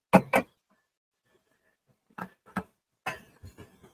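Short knocks and clicks of craft supplies being handled and set down on a table: two sharp knocks close together about a third of a second in, then several softer ones in the second half.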